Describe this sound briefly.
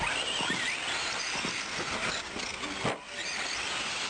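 Electric 1/10-scale 4WD short course RC trucks racing on a dirt track: their motors whine, rising and falling in pitch as they speed up and slow down, over a steady hiss of tyres and track noise.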